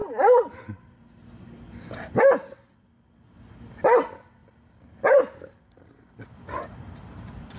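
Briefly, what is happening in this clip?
A dog barking over and over at a bone lying out of reach, in short sharp barks.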